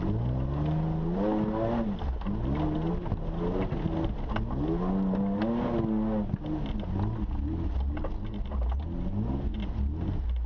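Suzuki off-roader's engine heard from inside the cab, revving hard and easing off several times, the revs climbing and falling in repeated surges as it drives up the track.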